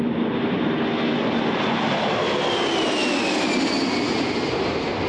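Boeing 747 Shuttle Carrier Aircraft's four jet engines at takeoff power, a steady dense roar as it rolls and lifts off, with a high whine that falls in pitch midway as it passes and climbs away.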